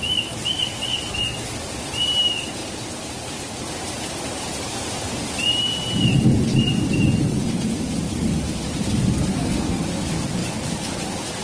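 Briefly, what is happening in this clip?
Heavy rain falling steadily in a downpour.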